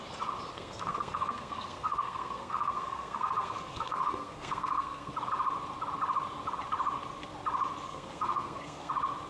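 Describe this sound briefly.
Wild jungle birds calling.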